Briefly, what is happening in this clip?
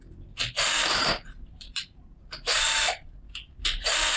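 Ronix cordless drill-driver run in four short bursts.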